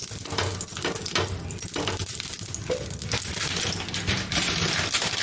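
Butter sizzling on a hot nonstick tawa, with a utensil repeatedly clinking and scraping against the pan. The sizzle grows stronger near the end.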